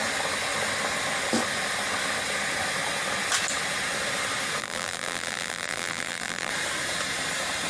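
Kitchen faucet running steadily into the sink, an even hiss of water. A soft click a little under one and a half seconds in and a sharper, louder click about three and a half seconds in.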